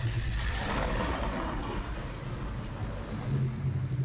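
Road traffic going past, with a vehicle passing about a second in over a steady low rumble.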